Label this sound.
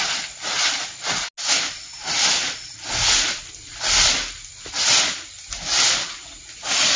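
hand tool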